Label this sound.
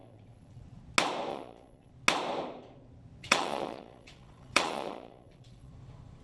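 pistol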